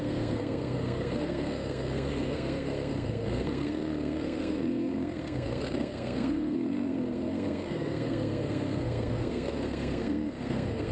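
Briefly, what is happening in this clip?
Off-road dirt bike engine revving up and easing off over and over under hard riding, close to the handlebar-mounted camera.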